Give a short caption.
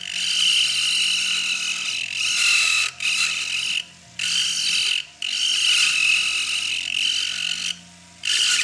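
A small rotary handpiece with a burr cutting into the bit of a metal key: a high, grinding whine that comes in long stretches broken by brief pauses.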